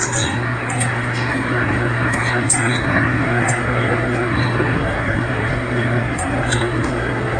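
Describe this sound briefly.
Small birds chirping now and then over a steady low outdoor background hum.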